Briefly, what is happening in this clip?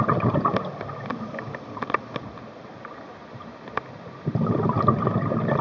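Scuba diver breathing underwater through a regulator.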